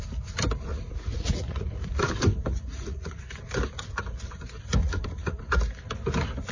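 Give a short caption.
Scattered clicks, knocks and rattles from wiring connectors and the ignition switch being handled under a car's steering column, over a steady low rumble.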